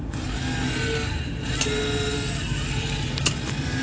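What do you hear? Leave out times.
Small electric motors of a DIY pan-and-tilt camera head, driven from a joystick, whining in short runs that rise and fall in pitch as the head pans and tilts, over a steady low hum. A few light clicks come through now and then.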